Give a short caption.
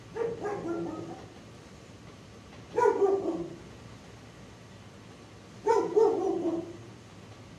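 A dog barking.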